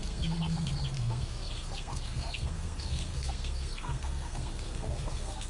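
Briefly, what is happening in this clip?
Young chicks peeping steadily, many short high chirps that fall in pitch.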